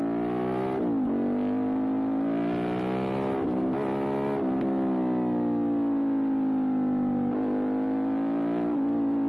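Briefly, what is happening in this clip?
Exhaust note of a CFMOTO 450SR's parallel-twin engine, picked up close to the muffler as the bike is ridden. The revs climb and drop back several times.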